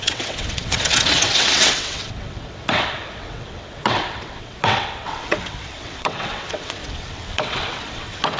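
Axe chopping a small fallen log: about eight sharp strikes, roughly one a second, starting about two and a half seconds in. Before them, a rustle of branches being handled.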